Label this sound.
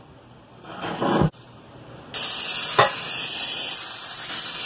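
cooking spray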